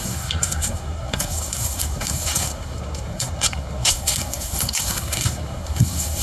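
Trading cards being handled and set down on a playmat: faint, scattered clicks and slides of card stock.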